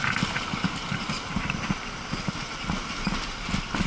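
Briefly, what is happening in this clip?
E-bike rattling and clattering as it rolls over cobblestones: a dense, irregular run of small knocks over a low rumble.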